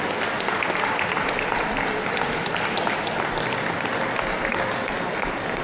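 Audience applauding steadily, with many separate sharp claps standing out.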